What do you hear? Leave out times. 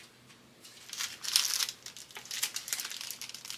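Clear plastic strawberry packs, wrapped in film, crinkling and crackling as they are handled and picked up. The sound comes in several bursts of sharp crackles.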